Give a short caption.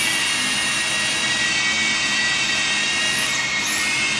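Small handheld electric rotary polisher with a felt pad running on wet glass, polishing out scratches: a steady high-pitched motor whine.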